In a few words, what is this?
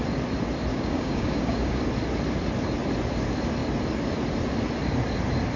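night ambience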